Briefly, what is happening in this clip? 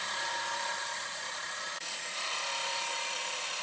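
Hand-held turning tool cutting a spinning wooden blank on a wood lathe: a loud, continuous scraping hiss of wood being cut, over a steady tone. The cutting noise breaks off briefly several times as the tool comes off the wood.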